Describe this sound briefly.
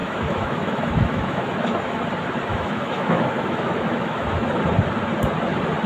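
Steady background noise with a few soft, low thumps and a faint click.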